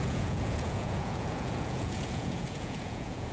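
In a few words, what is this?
wind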